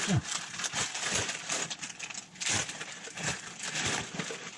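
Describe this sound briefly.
Rummaging through a pack.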